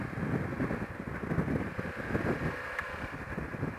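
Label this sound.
motorcycle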